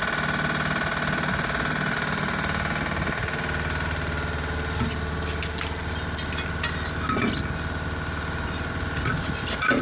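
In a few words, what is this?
impact wrench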